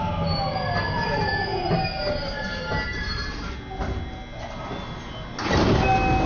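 JR West 207 series train's Mitsubishi IGBT VVVF inverter whining down in several falling tones as the train brakes to a stop. About five and a half seconds in, a sudden loud rush of air as the sliding doors start to open, with a clunk near the end.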